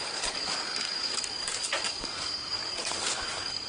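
Insects droning on one steady high note, with scattered irregular clicks and rattles from a bicycle ridden along a rough forest track.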